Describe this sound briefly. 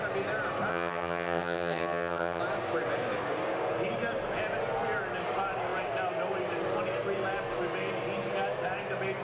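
Racing outboard engine of a Formula 1 tunnel-hull powerboat running at high revs, its pitch wavering up and down continuously.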